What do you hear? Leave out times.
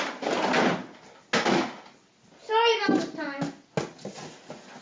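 Children's voices calling out in a small room.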